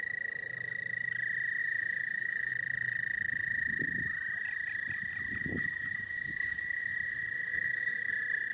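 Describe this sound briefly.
Toads at a pond trilling in their spring breeding chorus.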